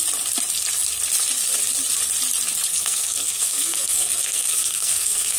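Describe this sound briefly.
Green peas and onions sizzling in hot oil in a kadhai, stirred with a metal slotted spoon that scrapes and knocks against the pan.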